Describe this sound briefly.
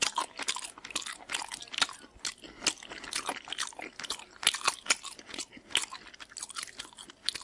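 Close-miked eating: wet chewing and crunching of food, with irregular mouth clicks and smacks.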